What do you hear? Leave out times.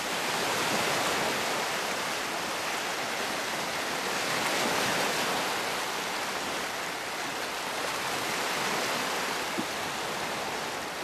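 Small lake waves washing over and around shoreline rocks.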